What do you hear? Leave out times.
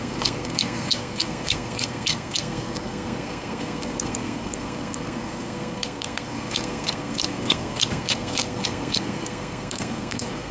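Precision screwdriver clicking in quick, irregular runs as the tiny screws are turned out of a Samsung Galaxy S6 Edge's metal midframe.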